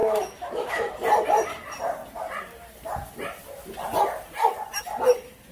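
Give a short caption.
Shelter dogs barking over and over in short, irregular yelps.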